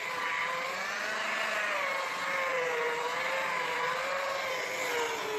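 Small hand-held electric polisher with a foam pad running, its motor whine wavering slowly up and down in pitch.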